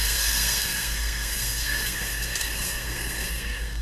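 A long, slow breath through pursed lips, heard as a soft, steady hiss that stops near the end. It is the paced breath of a qigong hand-rotation exercise.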